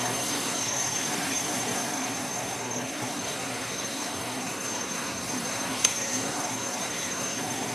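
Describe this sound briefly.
Stick vacuum cleaner running steadily as its floor head is pushed back and forth over carpet.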